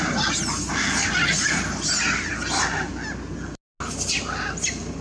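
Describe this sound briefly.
Long-tailed macaques giving a rapid string of short, high, shrill calls, one after another.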